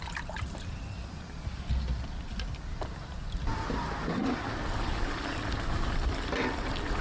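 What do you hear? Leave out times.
A low, steady rumble of wind on the microphone.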